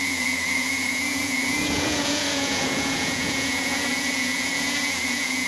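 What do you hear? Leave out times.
Walkera UFO MX400 quadcopter's motors and propellers whining steadily in flight, heard from a camera mounted on the airframe.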